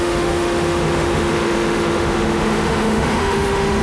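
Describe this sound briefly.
Stock car's V8 engine running flat out at steady high revs, heard loud from inside the cockpit over heavy wind and road noise.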